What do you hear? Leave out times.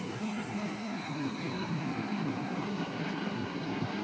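Union Pacific streamlined passenger cars rolling past on the track.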